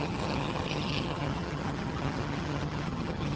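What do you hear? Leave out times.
Car driving along a highway: steady road noise from tyres, engine and wind.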